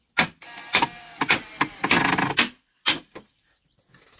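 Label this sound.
knocking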